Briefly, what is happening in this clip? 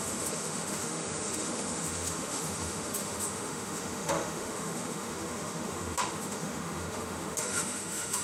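Onion, garlic and tomato paste sizzling steadily in hot mustard oil in a pressure cooker as it is fried.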